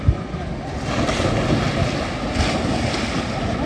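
Water splashing as swimmers dive into a pool and start swimming, rising about a second in, with wind buffeting the microphone. A short thump comes just before the splashing.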